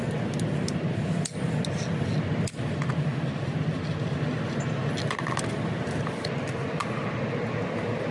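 A few sharp metallic clinks of small hand tools being handled and set down beside the drill, the loudest a short ringing cluster about five and a half seconds in and a single ringing clink about a second and a half later, over a steady low hum.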